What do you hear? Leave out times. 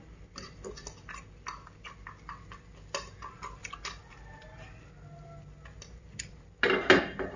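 A metal fork tapping and scraping against a frying pan while stirring fried peanuts and egg: a scattered string of light clicks.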